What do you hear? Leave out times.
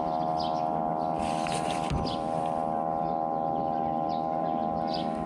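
Steady droning hum of several held tones.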